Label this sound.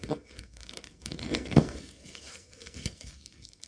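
foil paper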